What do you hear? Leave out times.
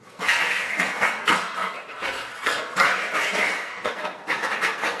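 Pots and pans clattering and knocking together as someone rummages through a pan drawer, looking for a pan.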